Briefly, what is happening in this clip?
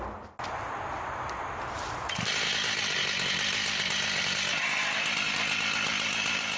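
Stihl two-stroke chainsaw in a chainsaw mill ripping lengthwise through an oak stump. The engine is held at full throttle over a harsh rasp of chain cutting wood. Its note dips briefly as it takes the load.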